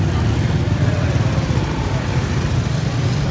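A car's engine running low and steady close by, under faint street voices.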